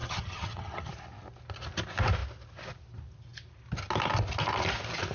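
A cardboard shipping box being opened by hand: scrapes and a sharp knock as the flaps are pulled up, then crumpled brown kraft packing paper crinkling continuously as hands dig through it from about three and a half seconds in.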